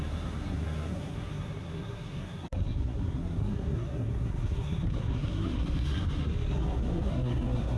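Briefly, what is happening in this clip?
Yamaha scooter's engine running while riding, a steady low rumble.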